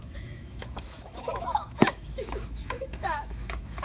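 Short bursts of girls' voices and laughter, with a sharp plastic clack about halfway through and a few lighter knocks as a plastic balance board tips and hits a hard floor.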